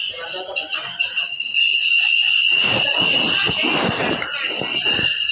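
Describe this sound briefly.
Garbled mix of audio from many videos playing on top of one another.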